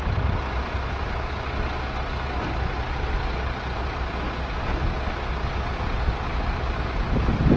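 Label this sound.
truck engine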